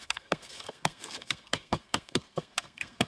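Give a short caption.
Fiskars Norden N10 axe chopping into a standing dead tree to fell it.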